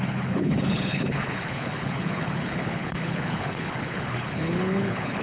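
Steady hiss of rain mixed with road traffic, with a low engine hum underneath. A short high beep sounds about half a second in.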